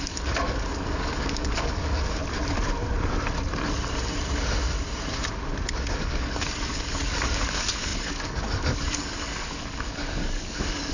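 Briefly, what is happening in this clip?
Kona Honzo mountain bike ridden fast along forest singletrack: tyres rolling over dirt and roots, with frequent sharp knocks and rattles as it goes over bumps, and wind rushing on the bike-mounted microphone.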